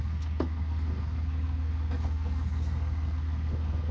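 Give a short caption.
Tractor engine idling steadily with a constant low hum.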